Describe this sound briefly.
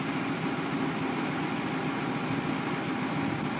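Yard tractor's diesel engine running steadily while it drives the hydraulic hoist raising an end-dump trailer's box.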